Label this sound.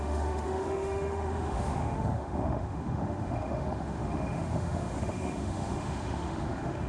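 backup alarm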